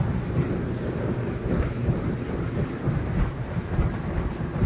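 A small boat's engine running steadily underway, heard as a loud low rumble, with wind buffeting the microphone.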